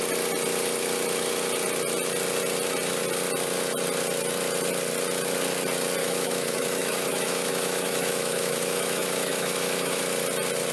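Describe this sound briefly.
Sportsman GEN2000 portable generator's gasoline engine running at a steady pitch under a heavy electrical load of about 825 watts, very near the limit of its load capacity.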